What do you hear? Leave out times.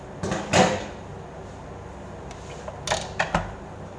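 Glasses and a plastic juice jug knocking and clinking as they are handled on a counter.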